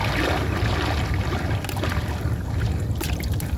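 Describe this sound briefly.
Shallow seawater sloshing and lapping at a sandy shore over a steady low rumble.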